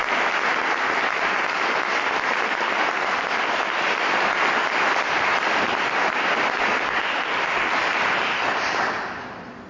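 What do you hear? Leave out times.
Audience applauding steadily to welcome a performer onto the stage, a long, even round of clapping.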